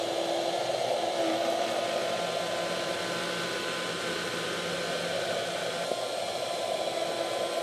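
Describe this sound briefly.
Shaper Origin handheld CNC router running steadily with a 16 mm pocketing bit, cutting a deep pocket: an even whirring, rushing noise.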